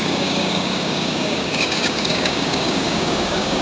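Steady rushing road and wind noise of a vehicle travelling, with a few faint light rattles about two seconds in.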